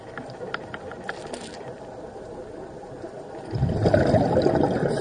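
Scuba diver's exhaled regulator bubbles, heard underwater through the camera housing: a burst of bubbling about four seconds in that lasts over a second, after a stretch of faint scattered ticks.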